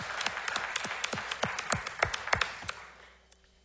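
A room full of people applauding, with several louder single hand claps close to the microphone standing out. The applause dies away about three seconds in.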